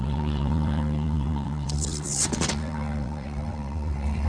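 Cessna light aircraft's propeller engine droning steadily as it flies over, with a few sharp clicks about two seconds in.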